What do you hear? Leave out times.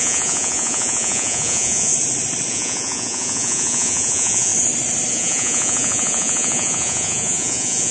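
Richpeace CNC leather sewing machine at work.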